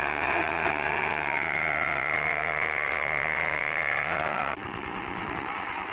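Al-Ghazi tractor diesel engines running steadily at high revs. About four and a half seconds in they are suddenly throttled back to a quieter, slower, chugging idle.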